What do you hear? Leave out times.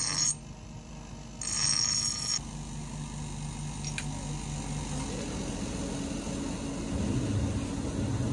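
Electric bench grinder grinding a steel ax head in three short passes, each a ringing, high-pitched screech of metal on the abrasive wheel.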